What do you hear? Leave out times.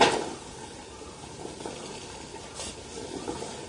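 Areca nuts clattering and rattling as a long-handled rake drags them across the ground while they are spread to dry.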